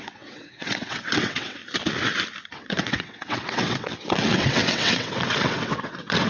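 Hands scrabbling in dry garden soil among plants while picking up potatoes: irregular rustling and scraping that starts about half a second in and grows louder near the middle.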